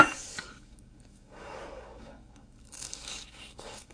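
Close-miked eating sounds: a sharp click just after the start, then a crisp crunch and chewing of a fried, cheese-covered bite near the end.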